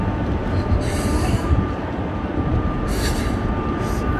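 Steady low rumble of city street background noise, with two short hisses about a second and three seconds in.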